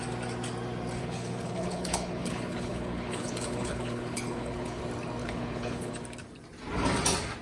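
Wire whisk stirring a thick cheese sauce in a glass bowl, with faint clinks against the glass, over a steady low electrical hum. Near the end the hum stops, followed by a louder rattle and clatter.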